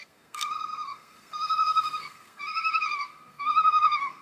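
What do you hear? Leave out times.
Common loon giving its tremolo call.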